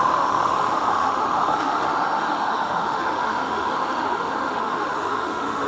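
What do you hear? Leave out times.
Radio-controlled model tipper truck with trailer running slowly over gravel.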